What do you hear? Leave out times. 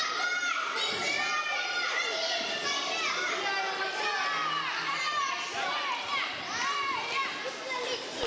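Many children's voices shouting and calling over one another, with high calls rising and falling in pitch throughout.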